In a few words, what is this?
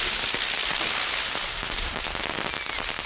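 firework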